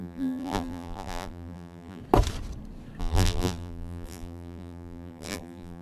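Close-miked eating of a thick cheese-filled toast: loud sharp crunching bites and knocks about two and three seconds in, with softer chewing and small clicks after.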